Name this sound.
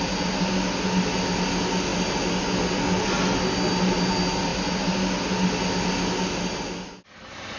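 steam locomotive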